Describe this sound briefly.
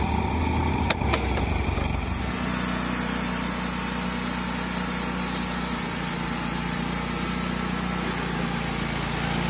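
Wood-Mizer LT35HD portable bandsaw mill's engine running, with a couple of clicks.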